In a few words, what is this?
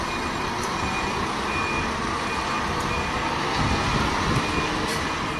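reversing alarm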